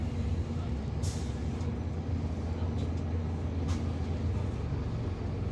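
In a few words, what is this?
bus engine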